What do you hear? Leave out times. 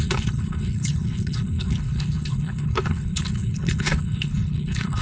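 People chewing and picking at food with their hands: scattered small wet clicks and smacks.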